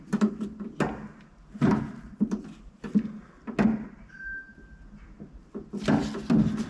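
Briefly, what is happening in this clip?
Scattered clicks, taps and scrapes of hand tools and fittings as the fuel hose is worked off a VW Solex Kadron carburetor.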